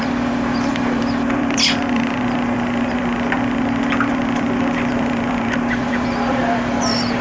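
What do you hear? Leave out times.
A few short, high squeaks from a baby big brown bat being syringe-fed.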